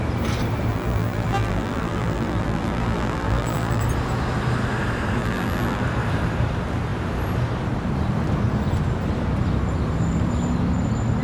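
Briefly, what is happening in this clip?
Steady street traffic noise of passing cars.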